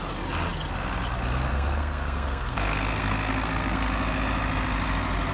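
Diesel engine of a Case International tractor working a buckrake of grass on a silage pit, running hard with its revs rising in the first second. The engine sound changes abruptly a little under three seconds in.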